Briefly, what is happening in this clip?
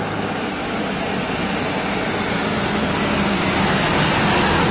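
Heavy fire engine driving past.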